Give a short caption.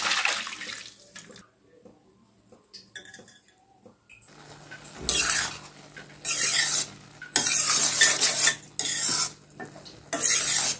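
Cooking sounds.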